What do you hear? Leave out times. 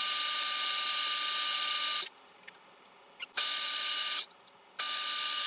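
Small bench metal lathe running at a steady speed as it turns a brass rod, a steady whine of many even tones. The sound breaks off abruptly several times and comes back at the same pitch.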